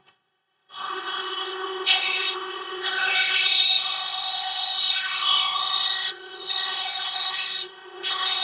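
Makita 18V cordless trim router starting up about a second in with a steady whine, then cutting into plywood as it is swung around a circle-cutting jig. The cutting noise drops away briefly twice while the motor keeps running.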